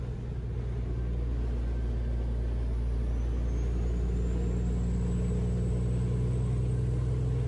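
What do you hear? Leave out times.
Kenworth W900L semi truck's Caterpillar diesel engine droning steadily while cruising down the highway, heard from inside the cab, with a faint high whine rising and falling above it.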